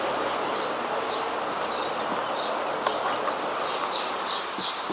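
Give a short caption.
Outdoor ambience: a steady rushing background noise with small birds chirping over and over, and a few soft knocks as the dogs tussle on the wooden deck.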